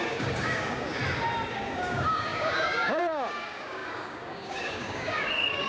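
A basketball bouncing three times on a hardwood gym floor under constant spectator chatter in a large hall. About two and a half seconds in, one voice gives a short call that rises and falls.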